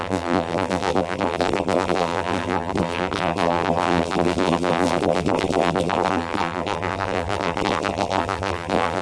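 Running footsteps of several people on pavement, fast and irregular, thinning out and getting quieter near the end.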